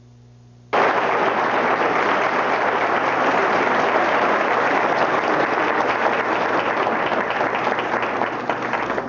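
After about a second of faint hum, audience applause cuts in suddenly and goes on steadily, thinning out near the end.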